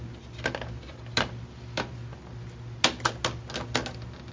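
Plastic display bezel of a Lenovo ThinkPad T420 being pried off by hand, its retaining clips popping free in a series of sharp clicks, several in quick succession about three seconds in.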